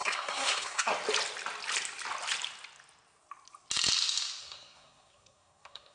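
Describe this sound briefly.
Water splashed by hand over an opened freshwater mussel.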